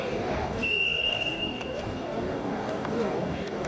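A sambo referee's whistle gives one long, steady, shrill blast about a second in, the signal to start the bout, over the murmur of a crowded sports hall.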